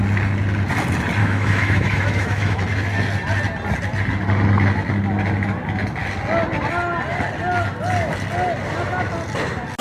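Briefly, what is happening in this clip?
Street ambience: a steady low engine hum, like a vehicle idling close by, under general traffic noise and the voices of people in the crowd.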